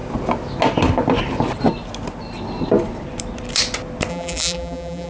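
A handful of sharp plastic clicks and snips from a car door speaker's plastic mounting ring and the new woofer being handled and trimmed to fit. The two loudest come a little past halfway.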